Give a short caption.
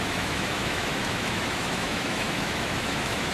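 Steady rain falling, an even hiss with no letup.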